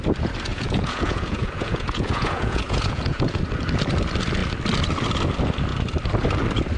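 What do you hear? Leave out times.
Wind buffeting the microphone of a mountain bike descending a dirt trail at speed, mixed with tyres rolling over dirt and the bike rattling and knocking over bumps.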